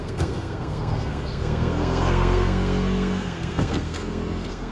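A motor vehicle's engine running close by, growing louder about two seconds in and fading again after about a second and a half, as a vehicle passing on the street would. Light clicks of handling come on top of it.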